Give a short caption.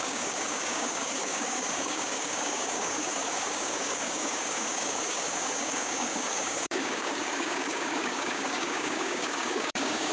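Shallow rocky stream running over stones: a steady rush and trickle of water.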